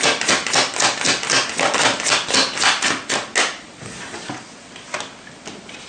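A tarot deck being shuffled in the hands: a quick, even run of card slaps, about four or five a second, that stops about three and a half seconds in, followed by a few faint clicks of cards.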